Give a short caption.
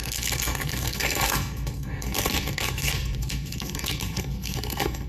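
Foil trading card pack (Panini Select football) being torn open and crinkled in the hands.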